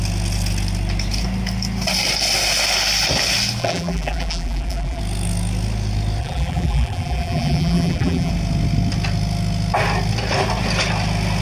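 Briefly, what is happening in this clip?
JCB 8050 mini excavator's diesel engine running steadily under hydraulic work as the machine dumps, swings and digs.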